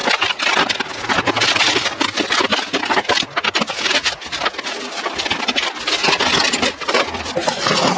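Clattering, knocking and rustling of tools and junk being handled and moved about in a sheet-metal garden shed, a busy run of irregular knocks and clicks that eases off near the end.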